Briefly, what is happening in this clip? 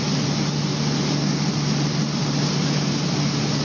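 Single-engine light aircraft's piston engine and propeller running at a steady cruise power, heard from inside the cabin as a loud, unchanging drone with a strong low hum.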